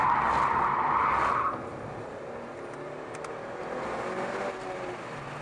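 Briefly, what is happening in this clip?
Mitsubishi Lancer Evolution VIII's tyres squealing through corners, on old, hardened slick tyres.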